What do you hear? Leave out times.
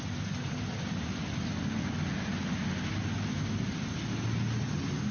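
Road traffic rumble.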